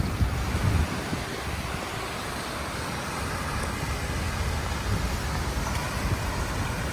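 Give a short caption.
Outdoor city background: wind buffeting the phone's microphone over a steady low rumble of distant traffic.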